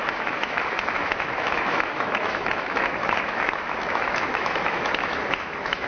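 Audience applauding: steady clapping that thins out near the end.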